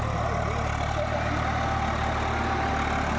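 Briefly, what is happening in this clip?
Swaraj 843 XM tractor's three-cylinder diesel engine running steadily under load as it pulls a rotavator through a flooded paddy field.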